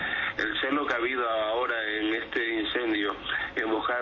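Only speech: a man talking in Spanish, with a narrow, radio-like sound.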